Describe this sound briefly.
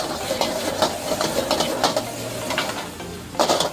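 Egg fried rice sizzling in a wok while a metal ladle scrapes and clacks against the wok in quick, repeated strokes.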